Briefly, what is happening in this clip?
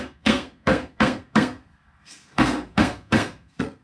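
Rubber mallet striking the finger joints of a wooden beehive deep super, driving the pre-cut boards together.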